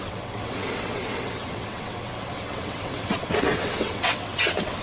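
Small hardware being handled and fitted into a wooden radio case: a soft hiss about a second in, then a quick run of light clicks and taps between about three and five seconds in, over a faint steady hum.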